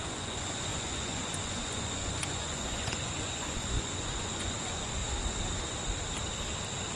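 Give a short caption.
Insects droning on a steady high pitch over faint background hiss.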